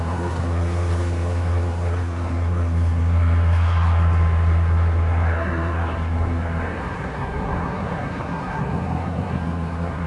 Gabre, France - Little truck
Little truck on the road, Zoom H6
March 2018